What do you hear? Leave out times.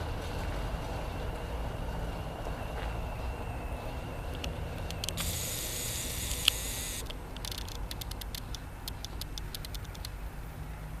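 Low, steady rumble of distant street traffic as a city bus and a van drive away.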